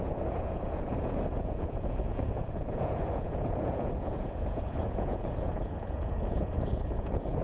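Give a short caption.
A UTV driving at a steady speed along a dirt road: engine and driving noise held even throughout, with no change in pace.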